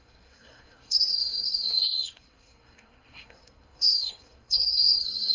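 A bird of prey giving high, shrill whistled calls: two of about a second each with a short one between, each dropping in pitch at its end.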